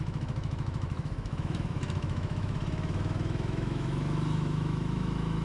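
Vehicle engine running steadily at low speed, with a fast even pulse, as it is driven slowly in to park.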